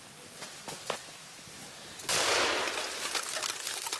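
A single loud bolt-action rifle shot about two seconds in, its report ringing away through the forest for over a second, followed by lighter scattered cracks and snaps.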